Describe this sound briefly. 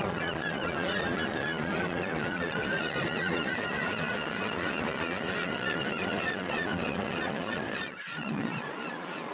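A large flock of birds calling all at once, a dense chatter of short squawks over a steady rushing background.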